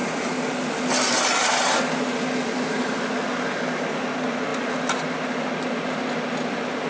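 A brief TIG welding arc from an Everlast PowerTIG 250EX, a hiss about a second long starting just over half a second in, fusing separated spring wire on a dustpan handle. A steady low hum runs underneath.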